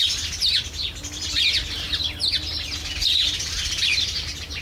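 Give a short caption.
Songbirds singing.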